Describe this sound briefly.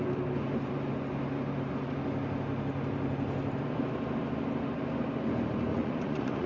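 Cummins ISM 280 diesel engine of an MCI D4500CL coach cruising at highway speed, heard from inside the passenger cabin: a steady low drone over tyre and road noise.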